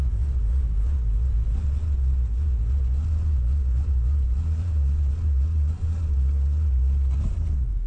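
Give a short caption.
Loud, steady low rumbling on a chest-worn camera's microphone while wading backwards through shallow incoming tide: water and movement buffeting the mic.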